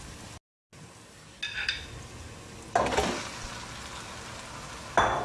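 Sliced onions and ginger-garlic paste sizzling steadily in hot oil in a pot, with a short metallic clink about one and a half seconds in. About two and a half seconds in, and again near the end, the sizzle surges louder as raw chicken pieces go into the hot oil and are moved about. The sound cuts out completely for a moment under half a second in.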